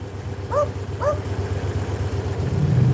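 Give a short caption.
A dog barking in quick runs of short, high-pitched barks.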